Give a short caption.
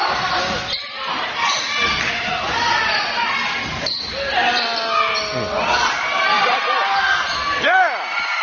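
Basketball game on a hardwood gym court: the ball bouncing repeatedly on the floor, sneakers squeaking in short glides, and players' and spectators' voices, all echoing in the hall.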